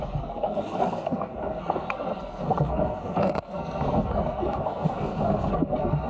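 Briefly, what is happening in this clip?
Continuous rush and splash of seawater along the hull of a Stealth 475 fishing ski as it is paddled downwind through chop, with irregular splashes from the paddle blades and waves.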